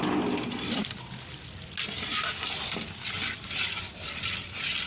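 A long metal ladle stirring a large metal pot of boiling eggs. It opens with a ringing clang against the pot, gives sharp knocks about two and three seconds in, then makes repeated swishing scrapes through the water.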